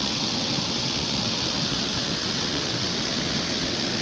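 River water rushing steadily, a constant hiss and rumble of fast-flowing floodwater.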